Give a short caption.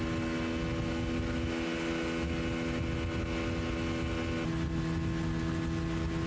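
A boat's motor running steadily under way, its even hum over a constant rushing hiss of wind and water.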